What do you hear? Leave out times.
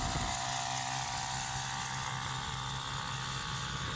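Small motorcycle-type engines running while riding along a road.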